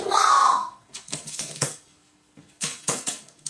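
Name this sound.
crow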